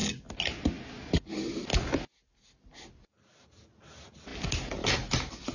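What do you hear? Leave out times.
Irregular scraping and rustling, broken by many sharp clicks and knocks.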